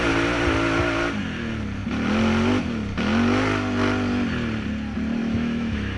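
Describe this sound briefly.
Can-Am Renegade 800R quad's V-twin engine revving up and down hard as it is ridden over a rough dirt track.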